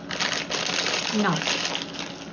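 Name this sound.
snack bag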